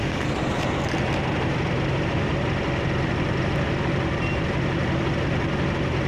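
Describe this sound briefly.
An old jeep's engine idling steadily.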